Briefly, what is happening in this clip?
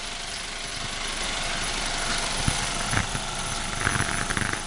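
Ultrasonic vibrating sieve running with a steady machine hum and a faint high whine, powder going onto its mesh screen.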